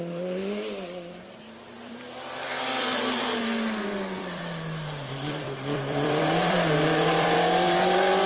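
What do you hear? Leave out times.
Peugeot 106 slalom car's four-cylinder engine revving hard and easing off again and again as it weaves through cones, its pitch climbing and falling with throttle and gear changes.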